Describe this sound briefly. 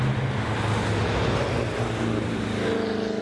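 Several performance cars, BMWs among them, accelerating past one after another, their engine notes rising and falling as they rev and shift gears.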